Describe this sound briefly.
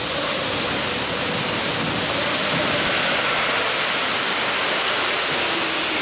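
Boeing 747-400 upper-deck emergency evacuation slide deploying and inflating.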